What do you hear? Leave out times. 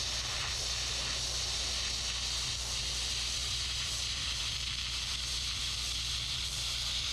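Air carbon arc gouging: a copper-coated carbon rod in a gouging torch arcing against the steel with a steady, loud hiss and crackle of the compressed-air jet, cutting across the old hitch mount. A steady low hum runs beneath it.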